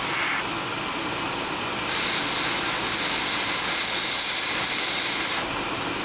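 Airbrush spraying paint in two pulls of the trigger: a hiss that stops about half a second in, then a longer, louder hiss of about three and a half seconds that cuts off near the end.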